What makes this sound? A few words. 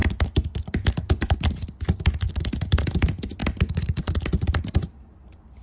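keyboard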